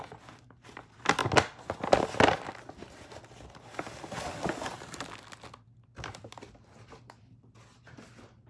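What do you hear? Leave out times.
Paper packaging crinkling and tearing as a kraft mailing envelope is opened and its contents handled, in irregular bursts with quieter stretches between.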